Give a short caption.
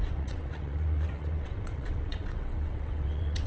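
A person chewing a mouthful of rice and omelette close to the microphone: many small wet clicks and smacks over a steady low hum.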